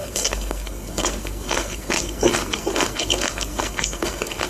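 Close-miked crunching as a person bites into and chews a crisp raw green vegetable stick: a string of sharp, crackly crunches, a few each second.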